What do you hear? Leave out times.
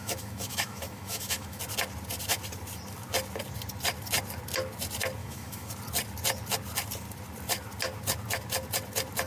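Kitchen knife chopping fresh lá mơ (skunkvine) leaves on a round wooden chopping board.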